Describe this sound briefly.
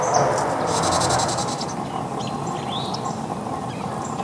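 Outdoor field ambience.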